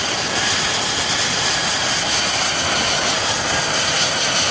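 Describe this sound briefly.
F-35C fighter's F135 jet engine running: a steady loud roar with a high turbine whine.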